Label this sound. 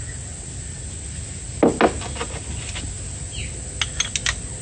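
hand tools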